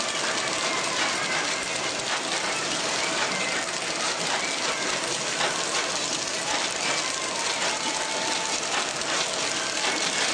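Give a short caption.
Packaging-line machinery running: a steady mechanical clatter and hiss from conveyors and handling mechanisms, with many small ticks throughout.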